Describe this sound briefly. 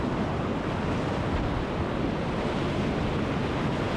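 Whitewater rapids rushing loudly and steadily right around a kayak running them, on a river at high spring flow.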